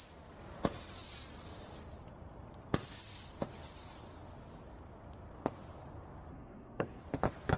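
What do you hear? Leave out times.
Northern Lights 56-shot firework candles firing.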